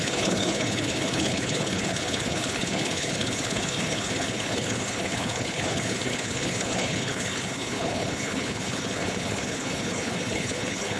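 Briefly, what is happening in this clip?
Walk-behind vibratory roller running steadily, its small engine and vibrating drum compacting freshly laid asphalt patching.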